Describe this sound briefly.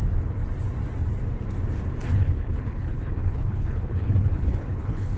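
Steady low rumble of road and wind noise inside the cabin of a Hyundai SUV travelling at freeway speed.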